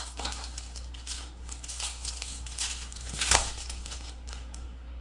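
Clear plastic wrapper of a trading card pack crinkling as it is torn open and pulled off by hand: a run of irregular crackles, loudest about three seconds in.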